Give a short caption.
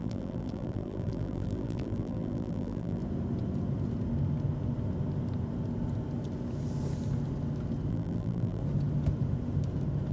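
A car driving along at a steady speed, heard from inside the cabin: an even rumble of engine and road noise.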